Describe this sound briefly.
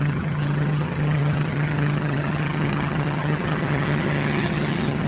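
Airbus EC145 twin-turbine helicopter hovering low and setting down, its turbines and rotor running steadily.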